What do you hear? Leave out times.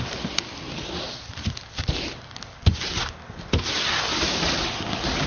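Snow brush bristles sweeping snow off a car's windshield and hood.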